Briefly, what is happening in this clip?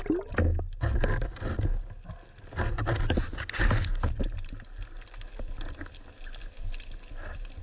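Sea water sloshing and gurgling against an action camera's housing at the surface, over a steady low rumble, with frequent irregular knocks and scrapes as the speargun and float line are handled.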